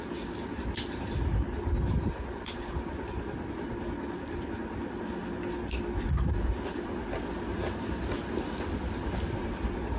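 Someone eating rice by hand at close range: chewing and fingers squishing and mixing rice on a metal plate. A few sharp clicks and soft low thumps come through, over a faint steady hum.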